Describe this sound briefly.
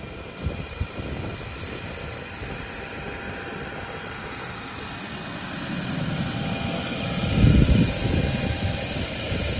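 Radio-controlled scale turboprop trainer model rolling out after landing and taxiing in, its motor and propeller whining steadily.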